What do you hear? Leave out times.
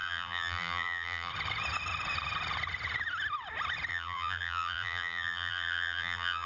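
Electric motor and gear whine of an Axial AX10 radio-controlled rock crawler, rising and falling in pitch with the throttle as it crawls over rocks, with a few sharp knocks of the chassis and tyres against rock.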